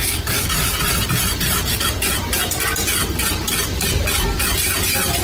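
Wire whisk stirring a hot liquid gelatin mixture in a metal saucepan, mixing in sugar: the wires scrape and tap against the pan in many quick, uneven strokes.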